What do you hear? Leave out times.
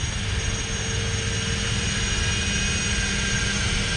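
FPV quadcopter on doubled-up eight-blade 3.5-inch ducted props (64 prop blades) hovering close by, making a strange, steady turbine-like whine with a resonance, its main tone wavering slightly as the throttle shifts.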